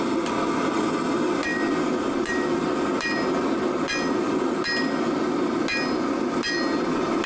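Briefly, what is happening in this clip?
Hand hammer striking a glowing steel billet on an anvil to set a forge weld.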